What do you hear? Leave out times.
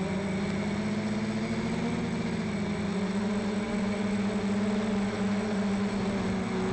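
Multicopter's electric motors and propellers buzzing loudly, heard from a camera mounted on the copter itself; the pitch swells and sags as the motors speed up and slow down. A thin steady high whine runs under it.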